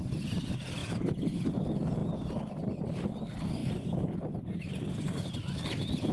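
Radio-controlled monster trucks racing on a dirt track, their motors giving a faint whine that rises and falls in pitch over a steady low rumble.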